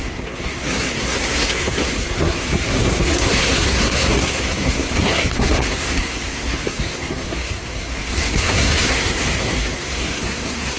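Gusty wind buffeting the microphone in the strong winds around a wedge tornado, a rough, fluctuating rumble with a few faint clicks scattered through it.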